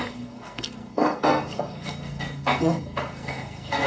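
A few short clinks and knocks of a plate and tableware on a table as someone eats rice and fried fish by hand, over a low steady hum.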